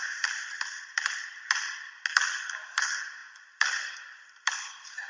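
Two basketballs being dribbled on a hardwood gym floor: sharp, uneven bounces about two a second, each ringing on briefly in the gym.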